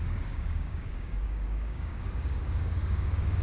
Cuihua Rd., Zuoying Dist. - Traffic Sound
The main road, Traffic Sound